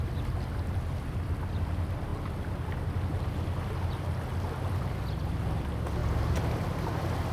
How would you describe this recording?
In the bank, Sound of the waves, Zoom H2n MS +XY